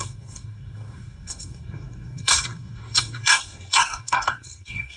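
Steel hand auger clinking: five or six sharp metallic clinks with a short ring, starting about two and a half seconds in. They come as the auger is lifted out of the bore and soil is cleared from its bit.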